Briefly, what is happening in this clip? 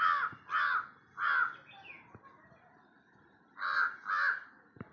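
Crow cawing.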